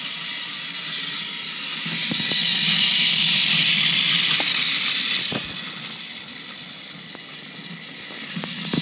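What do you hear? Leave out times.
Battery-powered Trackmaster Thomas toy engine running on blue plastic track: a small electric motor whirring, with plastic wheels rattling on the rails.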